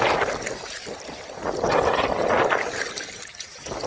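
Shallow seawater sloshing and lapping close to the microphone, swelling and fading in waves about every two seconds.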